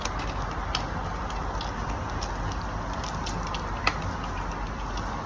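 Browned sausage sizzling faintly in the pan: a steady hiss with scattered small crackles, and one sharper click about four seconds in.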